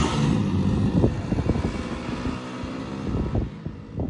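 Two Hero commuter motorcycles, a Splendor and an HF Deluxe, accelerating hard in a drag race, their small single-cylinder four-stroke engines fading steadily as they pull away into the distance.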